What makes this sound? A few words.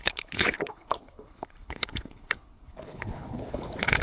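scuba regulator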